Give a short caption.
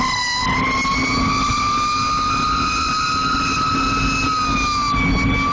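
Emergency vehicle siren wailing.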